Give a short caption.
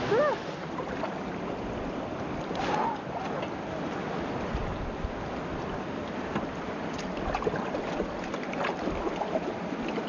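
Rushing whitewater river with wind buffeting the microphone, a steady loud noise.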